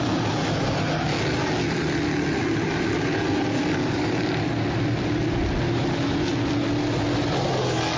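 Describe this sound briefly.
A field of dirt-track Sportsman modified race cars running laps together, their engines merging into one steady, continuous drone.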